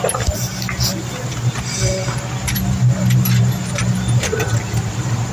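Light metallic clinks and taps of a hand tool on an aluminium gearbox casing as the speedometer sensor's bolt is tightened, scattered and irregular, over a steady low hum.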